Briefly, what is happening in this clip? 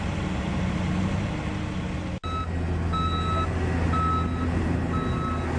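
Heavy diesel engines of a Caterpillar 740 articulated dump truck and a Caterpillar 336D excavator running steadily while the excavator loads the truck.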